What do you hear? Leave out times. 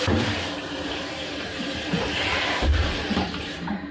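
Handheld shower head spraying water onto a wet dog in a bathtub, with a few knocks and a low thump.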